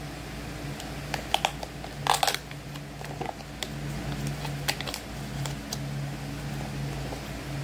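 Handling of a clear plastic snack container as its paper seal label is peeled off the lid: a few scattered sharp clicks and a short crackling rustle about two and a half seconds in, over a steady low hum.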